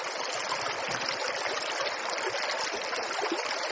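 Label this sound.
stream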